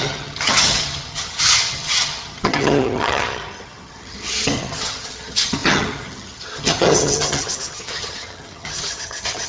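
A series of hard plastic clunks, knocks and rattles, one every second or so, from a plastic pet carrier being handled and set down, along with the knock of a door.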